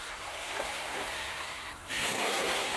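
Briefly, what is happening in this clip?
Ocean surf on a beach.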